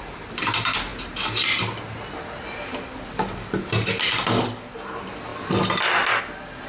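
Metal clinks and knocks as a small bench vise is handled against an old cast-iron charcoal iron, coming in several short clusters and cutting off abruptly near the end.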